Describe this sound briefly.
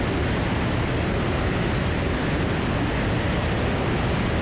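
Cirrus SR22's six-cylinder piston engine and propeller running steadily in cruise flight, under a constant loud hiss of rushing air.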